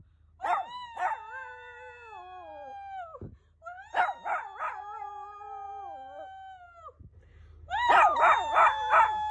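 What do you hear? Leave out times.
Shih Tzu howling: a run of long, high howls, each starting with sharp yelping breaks and sliding slowly down in pitch. The last is the loudest and longest, broken by quick yips, and falls away sharply at the close.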